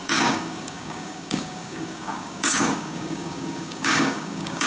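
Ultrasonic dental scaler worked against a cat's teeth in short bursts: four brief hissing, clinking spurts, the loudest about two seconds in.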